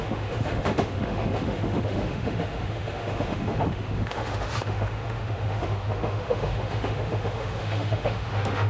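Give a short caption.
Moving passenger train heard from inside the coach: a steady, loud rumble of the running gear, with scattered clacks and knocks of the wheels over the rails.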